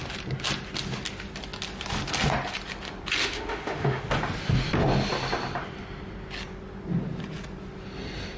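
Handling knocks and clicks of a hinged metal pâté en croûte mold being moved on a silicone baking mat, with lighter taps from hands working the pastry. The loudest knocks come about two and a half and four and a half seconds in, and it grows quieter near the end.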